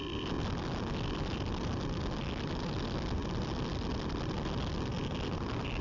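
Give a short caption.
Steady, loud traffic din of a busy street, with car and motorbike engines running. A few short, higher-pitched sounds stand out over it.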